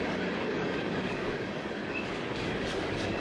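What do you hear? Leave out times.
Freight train of open-top hopper cars rolling past. There is a steady rumble.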